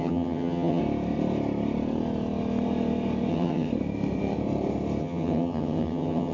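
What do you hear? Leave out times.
ATV engine running continuously while riding, its pitch rising and falling with the throttle several times.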